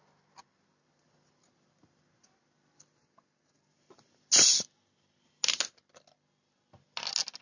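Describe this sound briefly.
Short sharp hisses of carbonation escaping as the screw cap of a plastic Coke bottle is twisted open.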